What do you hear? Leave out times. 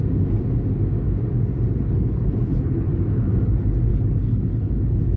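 Steady low rumble of a vehicle driving along a city road.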